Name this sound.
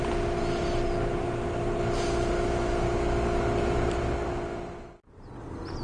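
hum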